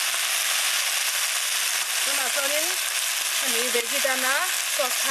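Bok choy sizzling steadily as it is stir-fried in a hot wok, a metal spatula turning the leaves.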